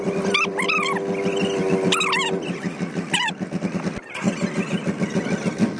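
Mahindra 575 DI tractor's four-cylinder diesel engine running at high revs under load, chained up to help pull a bogged sand trolley. Its steady tone drops away about two and a half seconds in. Short high-pitched squeals rise and fall several times over the first half.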